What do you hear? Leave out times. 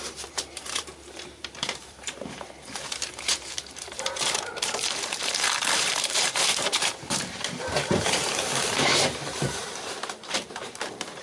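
Irregular crinkling and rustling of aluminium foil tape and foil-faced bubble insulation as the tape is handled and pressed down along a seam, with sharp little crackles and louder swells.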